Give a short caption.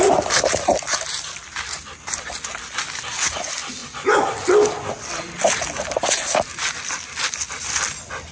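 Rottweiler whining in short, quick pitched calls that come in two runs.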